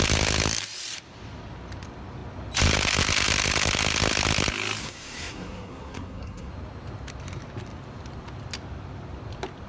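Cordless impact wrench hammering as it loosens the 12 mm front housing bolts of an automotive A/C compressor. There is a burst of about a second, then a longer run of about two seconds, followed by a few light clicks of the socket and bolts.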